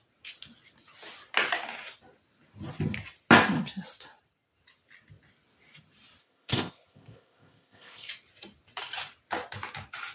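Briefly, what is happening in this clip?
Tarot cards being flipped and slid off the deck onto a wooden table: rustles of cardstock and several sharp clicks as cards are laid down, with a few quiet spoken words in between.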